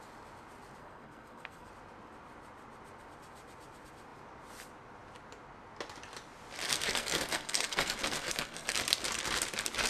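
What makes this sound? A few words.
plastic bag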